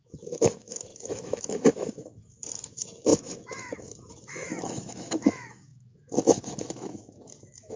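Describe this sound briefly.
Knife chopping fresh coriander on a wooden cutting board in quick runs of strokes.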